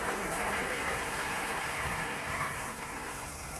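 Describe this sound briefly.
Hand-held pneumatic hammer running with a steady rapid buzz as it taps down and flattens the stitched seams of a shoe upper on a heated last.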